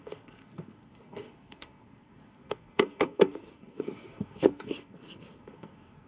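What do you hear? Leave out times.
Irregular small clicks and creaks of a hand screwdriver turning a screw into a metal roller-shade mounting bracket on a hollow RV cabinet, the screw being hand-tightened so it does not strip out.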